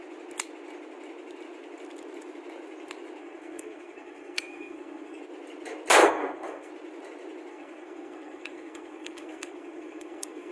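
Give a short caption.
A pistol firing film-shooting blank cartridges.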